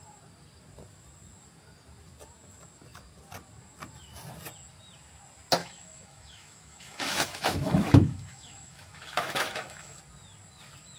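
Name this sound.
boat hull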